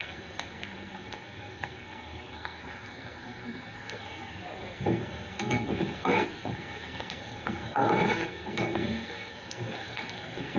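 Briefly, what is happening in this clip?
Sliced onions sizzling in hot oil in a wok, stirred with a metal spatula that scrapes and clicks against the pan.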